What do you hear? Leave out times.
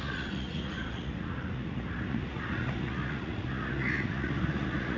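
Crows cawing in a quick, even run of calls, with a few higher bird chirps.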